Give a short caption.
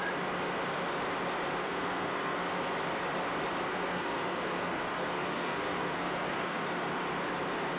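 Old Meadows circular sawmill running: the big blade spins with a steady mechanical drone.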